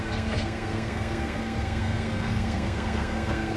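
Steady low background hum with a faint held tone over it, unchanging throughout.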